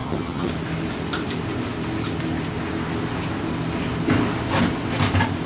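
Sugar syrup running from a barrel mixer's spigot into a plastic gallon jug as a steady low-pitched sound. A few sharp plastic knocks come near the end.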